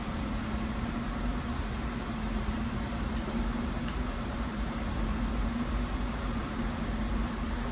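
Steady room noise: an even hiss with a constant low hum, like a fan or air unit running, and a few faint clicks near the end.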